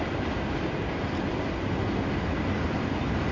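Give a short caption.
A train of locomotives led by a DB class E94 electric locomotive, with a steam locomotive in its consist, rolling along the track.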